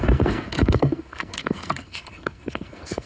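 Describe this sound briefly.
Irregular knocks, clicks and rustling of someone shifting about in a car's driver footwell.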